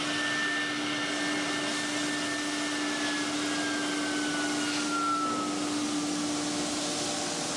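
CNC nesting router and its dust extraction running steadily: a dense steady noise with a constant low hum. A high whine slides down in pitch between about two and a half and five and a half seconds in.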